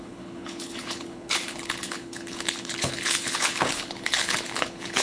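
Foil wrapper of a baseball card pack crinkling and tearing as it is opened by hand: a run of irregular crackles starting about half a second in, over a steady low hum.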